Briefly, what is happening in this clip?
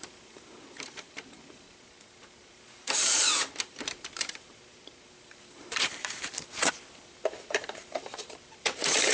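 Scattered clicks, knocks and short mechanical whirs and rattles from a Sony SL-100 Betamax VCR's cassette housing being worked by hand. The housing is sticking, which the repairer puts down to dried-up lubrication.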